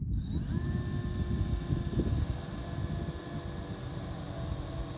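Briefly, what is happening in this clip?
Cordless DeWalt drill driving a 3/4-inch self-tapping bolt into the RV's metal frame.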